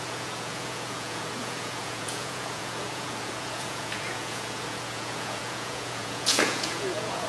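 Steady hall noise with a low hum, broken by a few faint clicks. A single sharp knock about six and a half seconds in is the loudest thing, and faint voices follow near the end.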